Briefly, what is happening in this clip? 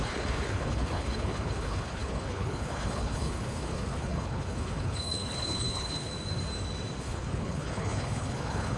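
Steady city road traffic from the busy multi-lane road below: cars, motorbikes and a city bus.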